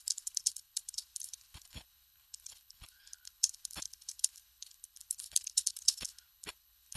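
Typing on a computer keyboard: runs of quick, irregular keystrokes with a short pause about two seconds in.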